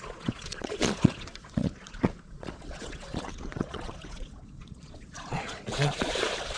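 Water splashing and sloshing as a small flathead catfish is scooped into a landing net, among scattered knocks and clicks of handled fishing gear. The splashing is heaviest near the end.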